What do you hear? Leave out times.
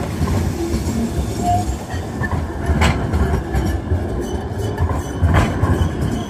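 A tram running on its track.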